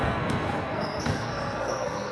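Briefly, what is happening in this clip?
Basketball bouncing on an indoor court floor during play.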